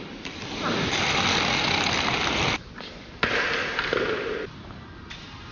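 Heavy bundle of electrical power cables dragged by hand across a concrete floor, a steady scraping rush in two stretches that start and stop abruptly, the second shorter, then fainter.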